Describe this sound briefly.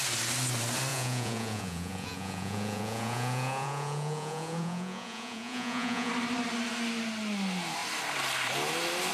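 Škoda Felicia rally car's engine revving hard through the gears as it drives past at speed, its pitch climbing and dropping again with each gear change and lift.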